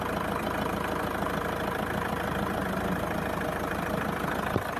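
Citroen Relay van's diesel engine idling steadily from cold, heard close up in the engine bay. A single sharp click sounds near the end.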